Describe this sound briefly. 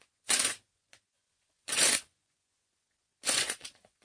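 A series of about eight short rustles, irregularly spaced, some coming in quick pairs, with near silence between them.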